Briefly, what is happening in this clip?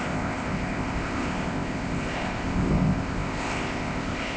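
Car driving along a road, heard from inside the cabin: a steady low engine hum over even tyre and road noise, with a few brief knocks from bumps in the road.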